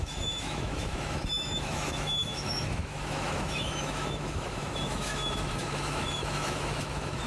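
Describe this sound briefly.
Crawler tractor's diesel engine running steadily under load as it pulls a mole plough through the ground, with a high metallic squeal coming and going over it.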